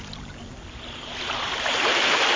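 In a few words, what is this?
waves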